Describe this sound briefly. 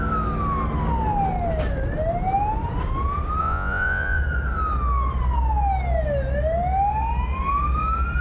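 Emergency vehicle siren wailing.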